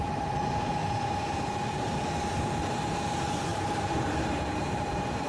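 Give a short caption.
JR West N700 series Shinkansen train running in alongside the platform and slowing, a steady rumble of wheels on rail and rushing air.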